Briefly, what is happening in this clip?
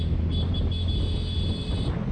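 TVS Apache motorcycle's single-cylinder engine running under way, its note rising and falling with throttle and gear changes, with wind rushing over the microphone.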